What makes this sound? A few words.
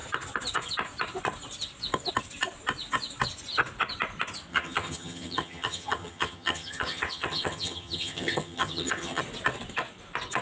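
hand saw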